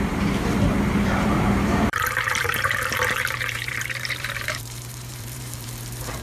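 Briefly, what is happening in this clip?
A steady noise with a low hum.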